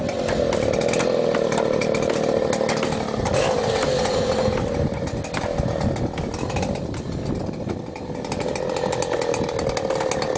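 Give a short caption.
Two-stroke chainsaw running steadily as it cuts fallen timber.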